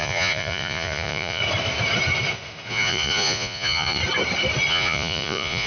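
Passenger train coaches rolling past on the track, the wheels clattering along the rails.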